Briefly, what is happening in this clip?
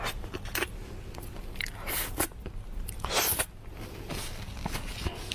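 Close-miked eating of soft durian flesh: wet mouth smacks and clicks, coming irregularly.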